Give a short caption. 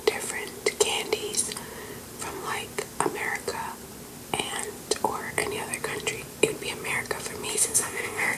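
A woman whispering close to the microphone, with many small sharp clicks between the words.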